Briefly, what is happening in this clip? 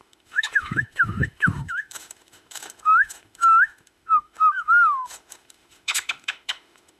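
Caged Indian ringneck parakeet (rose-ringed parakeet) chattering in quick squeaky, whistled notes, with many sharp clicks in between.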